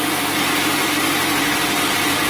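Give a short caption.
Bandsaw sawmill running with a steady, unchanging mechanical noise.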